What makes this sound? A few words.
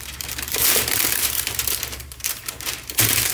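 wrapping paper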